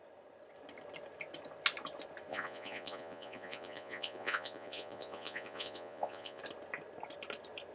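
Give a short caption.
Thin plastic water bottle crackling and clicking as a man drinks from it. A few separate clicks come first.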